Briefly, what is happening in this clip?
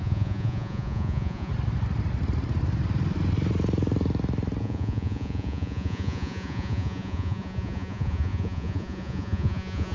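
Royal Enfield motorcycles running at the roadside.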